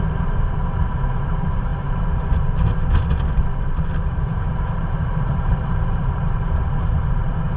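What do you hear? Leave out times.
Ford Bronco's engine running steadily as it crawls slowly along a rocky dirt trail.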